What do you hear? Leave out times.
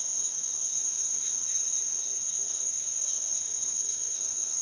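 Steady, high-pitched chorus of insects, an unbroken drone that holds level throughout.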